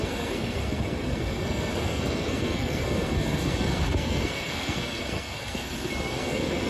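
InterCity passenger coaches rolling past along a station platform: a steady low rumble of wheels on the rails, with one brief louder knock about four seconds in.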